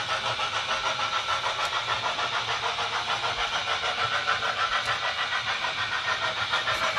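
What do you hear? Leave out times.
Steam chuffing from an H0 model Class 01 steam locomotive's sound decoder, a quick, even beat of exhaust beats heard through the model's small speaker as it runs.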